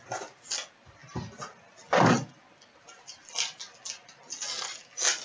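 Cardboard box and wrapper packaging of a hockey card box being handled and opened: scattered light clicks and rustles, a single sharp knock about two seconds in, the loudest sound, then a run of crinkling and tearing near the end.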